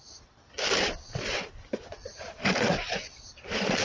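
A sharp click, then several scraping, noisy strokes of a knife slitting the packing tape on a cardboard box as the box is handled, the loudest near the end.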